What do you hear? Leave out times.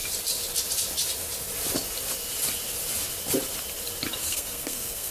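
Someone drinking from a glass bottle: quiet gulps and swallows.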